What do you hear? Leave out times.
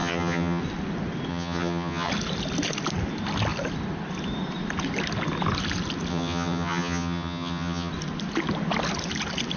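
Kayak paddle strokes: the blades dip and splash.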